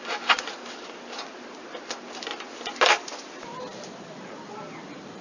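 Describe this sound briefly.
Small metal parts of a brass door hinge and its steel coil spring being handled: scattered sharp clicks and clinks.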